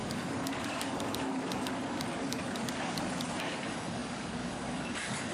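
Kobelco SK130 hydraulic excavator's diesel engine running steadily under work while the operator works the control levers. A quick run of light ticks, about four or five a second, sounds over it and stops about three and a half seconds in.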